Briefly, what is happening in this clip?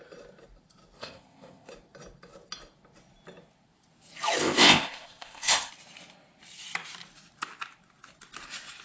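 Steel wrenches clinking and clanking against a hydraulic drive pump and its steel mounting bracket as bolts are worked, with runs of rapid clicking in between.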